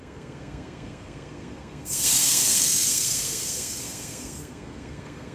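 A train rumbling slowly past, growing louder, with a loud burst of hissing compressed air from its air brakes starting suddenly about one and a half seconds in and lasting about two and a half seconds.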